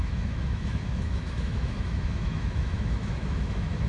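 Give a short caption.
Freight train's hopper cars rolling past at speed: a steady, loud low rumble of steel wheels on rail with rapid clicking from the wheels over the track.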